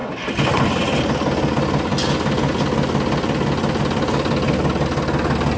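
A tractor engine running with a fast, even knocking chug at a steady level, starting and cutting off abruptly.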